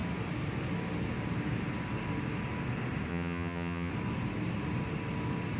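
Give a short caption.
Steady running noise of factory machinery, a continuous hum with a few faint steady tones underneath.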